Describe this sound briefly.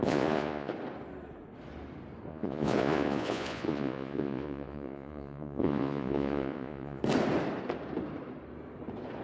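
Large aerial fireworks exploding over a city at a distance.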